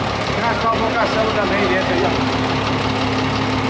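Dump truck's diesel engine idling steadily with its tipper bed raised, unloading soil. Faint voices can be heard in the first half.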